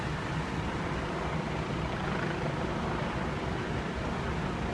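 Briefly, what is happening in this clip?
Fire apparatus diesel engines running steadily, a low hum under a constant hiss.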